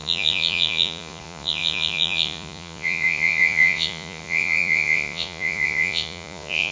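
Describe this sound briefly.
Songbirds singing.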